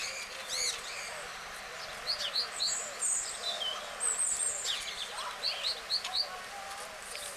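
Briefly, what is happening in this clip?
Small songbirds chirping and singing in short, high notes, some in quick runs of three or four, over faint steady outdoor background noise.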